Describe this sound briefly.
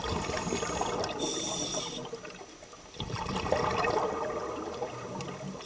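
Scuba breathing through a regulator underwater.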